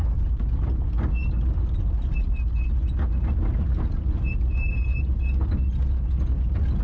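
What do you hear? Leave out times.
A vehicle driving, a steady low rumble, with short high chirps now and then.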